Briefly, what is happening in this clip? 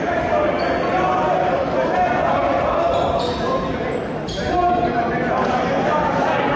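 Basketball bouncing on a hardwood gym floor amid echoing crowd chatter.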